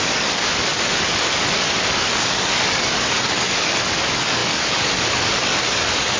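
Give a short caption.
Steady hiss of receiver static from an SDRplay RSP1 software-defined radio in AM mode, tuned to a quiet aircraft-band air traffic control channel between transmissions.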